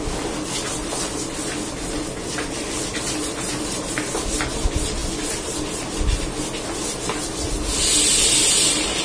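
Blackboard eraser rubbing chalk off a blackboard in faint repeated wiping strokes, with one louder, longer swish about seven and a half seconds in.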